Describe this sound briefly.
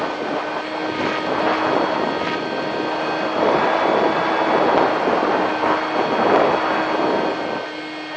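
Bixler RC plane's brushless electric motor and propeller running at a steady high whine, picked up by the onboard camera, with repeated gusts of wind buffeting the microphone.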